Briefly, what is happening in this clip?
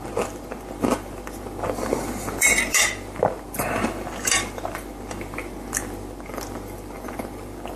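Close-up eating sounds of a man chewing and biting fried potatoes and lightly salted tomatoes and cucumbers.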